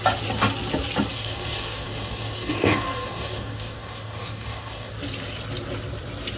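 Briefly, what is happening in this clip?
Kitchen faucet running into a stainless steel sink while cups are rinsed by hand under the stream.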